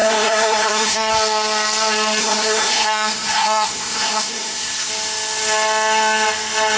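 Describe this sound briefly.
Compressed-air interior cleaning gun (Tornador type) hissing steadily as it sprays cleaning solution into a car's door panel.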